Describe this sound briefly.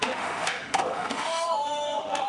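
Skateboard wheels rolling on concrete.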